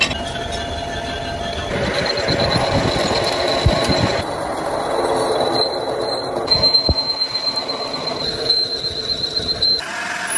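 Metal lathe turning a forged steel axle spindle, the cutting tool on the spinning workpiece giving a steady high-pitched squeal over the running machine for most of the stretch, with a few sharp clicks.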